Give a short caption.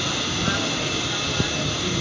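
Steady drone of small palm oil mill machinery, with several constant high whining tones over a rushing noise.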